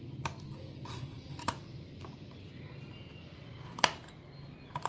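Scissors snipping into an empty Cup Noodles cup: a few separate sharp clicks, the loudest about four seconds in.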